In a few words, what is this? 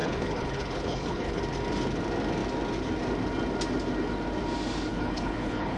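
diesel locomotive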